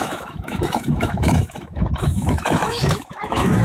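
Irregular wind and water noise on an open microphone, with scattered short knocks.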